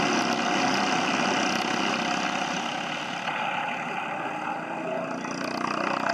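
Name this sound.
go-kart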